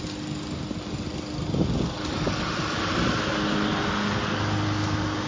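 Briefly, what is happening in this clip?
Gas-powered Honda walk-behind lawn mower running steadily while cutting grass, its engine hum growing and fading as it moves back and forth.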